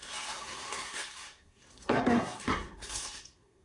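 Metal baking tray being handled and set down on a wooden table: a sharp clatter with a short ring about two seconds in, with noisy handling sounds before and after it.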